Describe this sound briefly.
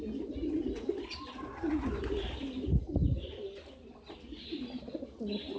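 A group of racing pigeons cooing steadily, many coos overlapping, over a patter of small clicks from beaks pecking grain off concrete.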